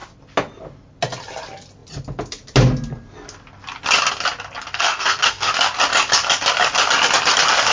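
Ice being shaken hard in a metal tin-on-tin Boston shaker: a fast, even run of rattling strokes, about seven a second, starting about four seconds in. Just before it, a single sharp knock as the two tins are pressed together.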